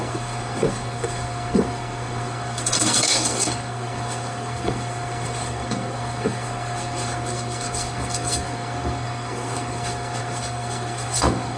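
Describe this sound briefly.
Kitchen utensils handled on a stainless-steel counter and a wooden cutting board: a few scattered knocks and clinks.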